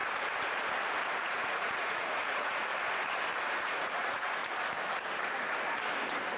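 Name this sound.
applause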